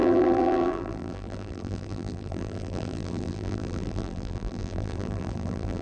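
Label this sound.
locomotive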